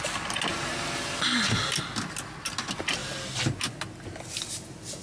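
Scattered clicks and knocks of someone moving about in a parked car's cabin, with a brief falling hum from a woman about one and a half seconds in.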